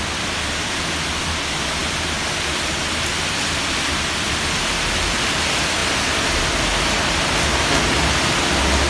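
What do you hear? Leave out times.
Heavy, steady rain pouring down on a city street below an open upper-floor window.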